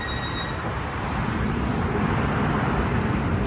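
Steady noise inside a P3010 light-rail car standing at a station in a freeway median: the car's running equipment and the traffic outside, with a faint high whine that fades about half a second in. A single sharp knock comes just before the end.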